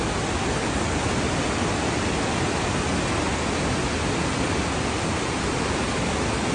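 Steady rush of the Agua Azul cascades' whitewater pouring over the rocks, the river swollen in flood after heavy rain.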